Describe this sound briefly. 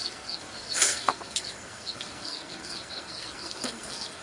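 A few sharp clinks and knocks against steel plates as rice is eaten by hand, about four of them standing out, over a continuous fast high chirping in the background.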